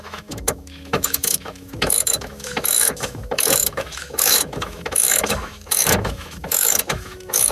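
Ratchet spanner working in repeated strokes, each stroke a short burst of clicking, about one every two-thirds of a second from about one and a half seconds in, with a few loose clicks before: a seat belt anchor bolt being wound back in.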